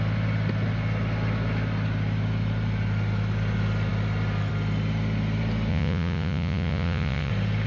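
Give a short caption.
Kubota BX23S compact tractor's diesel engine running at a steady throttle as its front loader pushes dirt back into a trench.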